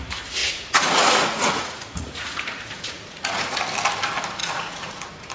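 Rustling and handling noise, with a few light knocks, as a hollow interior door is swung open and worked at by hand; the loudest rustle comes about half a second in, with more from about halfway through.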